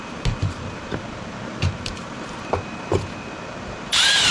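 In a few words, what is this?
drill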